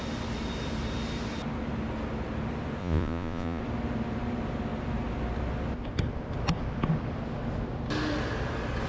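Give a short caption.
A steady low engine hum, like a vehicle idling, with scattered sharp metallic clicks and taps.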